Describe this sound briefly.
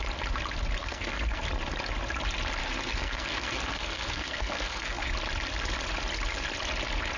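Battered chicken pieces deep-frying in a large pot of hot oil: a steady, dense sizzle and bubbling throughout.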